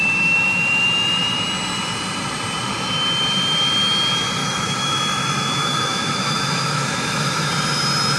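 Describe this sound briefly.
Sud Aviation Gazelle helicopter starting up: the Turbomeca Astazou turboshaft's whine climbs steadily in pitch as the engine spools up, growing louder.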